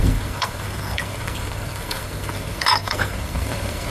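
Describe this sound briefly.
Porcelain lid of a lidded tea cup (gaiwan) clinking against the cup, a few separate light, ringing clinks.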